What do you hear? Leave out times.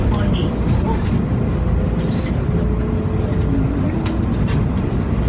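Cabin noise of a TEMU2000 Puyuma Express electric multiple unit running at speed: a steady low rumble of wheels and running gear heard inside the passenger car.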